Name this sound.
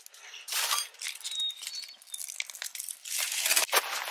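campfire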